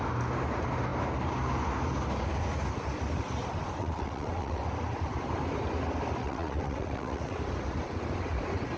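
Steady road traffic noise from a busy multi-lane road, a continuous low rumble of passing vehicles.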